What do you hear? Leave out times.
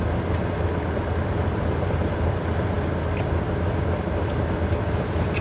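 Steady low rumble inside a car's cabin.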